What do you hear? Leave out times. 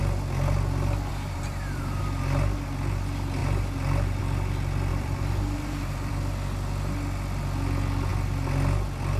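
JCB 3DX Eco backhoe loader's diesel engine running steadily while the backhoe digs, its level rising and dipping a little as the hydraulics take load.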